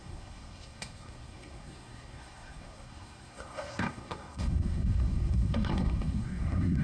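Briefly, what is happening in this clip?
Longan shells cracking as they are split open by hand.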